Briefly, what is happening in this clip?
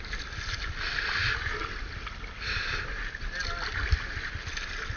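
Rushing white water of a river rapid with the splash of kayak paddle strokes, surging and easing as the boat runs the waves, picked up by a helmet camera.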